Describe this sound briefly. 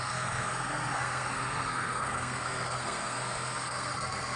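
Toyota Corona's engine idling steadily with an even, unbroken hum, the car running after its no-start fault was worked on.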